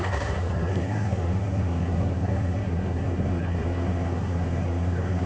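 Argo amphibious ATV's engine running steadily at an even, low pitch as the vehicle drives through flooded swamp.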